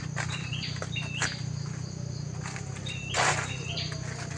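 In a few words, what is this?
footsteps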